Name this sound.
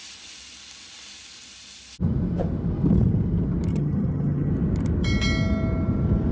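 frying meat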